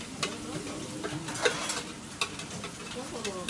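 Ramen kitchen at work: metal ladles and noodle strainers clinking against pots and bowls, about seven sharp clinks with the loudest a little under one and a half seconds in, over a steady hiss from the stove and boiling pots.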